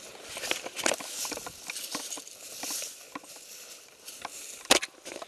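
Footsteps and the rustle of clothing and gear moving through dry brush, with scattered clicks and knocks and one sharp, loud knock about five seconds in.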